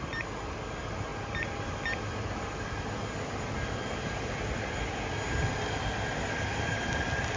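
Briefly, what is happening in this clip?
Diesel engines of parked fire apparatus running steadily, a low rumble with a steady whine over it, slowly growing louder.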